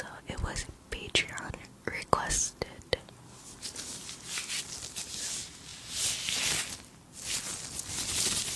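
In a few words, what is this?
latex gloves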